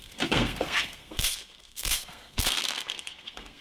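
A soft thump, then three loud bangs of something being struck hard, spaced about half a second to a second apart.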